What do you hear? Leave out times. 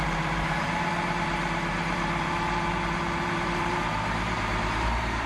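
CAT 3126 7.2-litre straight-six diesel of a Sterling dump truck running steadily while the hydraulic hoist raises the dump bed.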